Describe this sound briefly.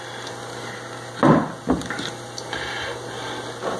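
A brown glass half-gallon jug being swirled and handled to dissolve honey in hot apple-juice wort: faint liquid sloshing with small clicks.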